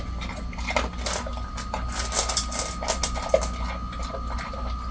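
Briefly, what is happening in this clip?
A Jindo dog eating dry kibble from a steel bowl: a steady, irregular run of crunching and chewing, with a few louder clicks.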